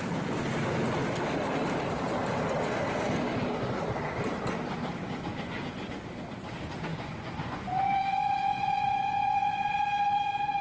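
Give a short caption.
Pt47 steam locomotive, a 2-8-2 passenger engine, running past with its train.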